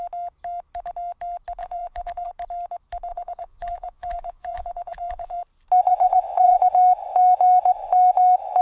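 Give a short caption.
Morse code (CW) from a Yaesu FT-818ND transceiver: a single beep tone keyed on and off in rapid dits and dahs.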